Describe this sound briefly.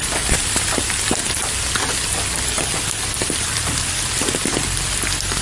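Steady rain falling, an even hiss with many scattered louder drops tapping close by.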